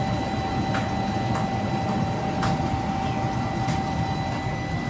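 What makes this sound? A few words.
machine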